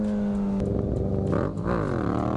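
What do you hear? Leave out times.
Sport-bike engines revving up and easing off, pitch climbing through the revs and dropping back again and again.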